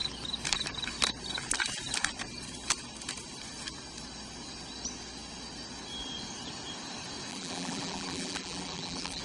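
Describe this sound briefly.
Crickets chirping in a steady pulse over a quiet field ambience.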